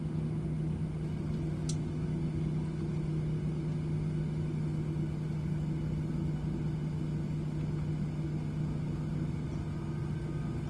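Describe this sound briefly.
Steady cabin drone of a Boeing 737-700 taxiing in on its idling CFM56 jet engines, a constant low hum heard from inside the cabin.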